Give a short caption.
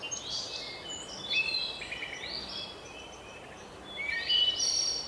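Birds singing in the forest, with many short chirps and trilled phrases overlapping one after another over a steady background hiss.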